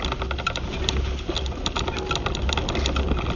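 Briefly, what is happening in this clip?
Mountain bike jolting over a dirt singletrack, heard through a handlebar-mounted camera: a continuous clatter of small clicks and rattles over a steady low rumble.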